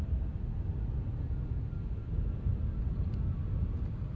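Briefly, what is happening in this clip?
Steady low rumble of distant jet airliner engines.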